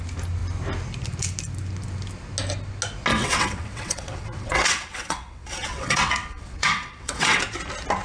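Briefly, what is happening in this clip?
Steel roller chain clinking and rattling against the aluminium cowling and flywheel of a 1937 Sears Waterwitch outboard as it is wrapped around the flywheel, with a few sharper clanks of the locking pliers holding it. The chain is being rigged to hold the flywheel from turning.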